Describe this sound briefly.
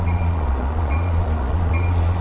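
Deep, steady rumble of NJ Transit diesel locomotives running as a commuter train moves through the terminal tracks.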